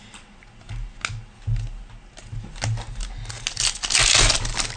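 Hands handling hockey trading cards and their pack. A few faint card clicks are followed, about four seconds in, by a loud papery tearing rustle lasting about a second.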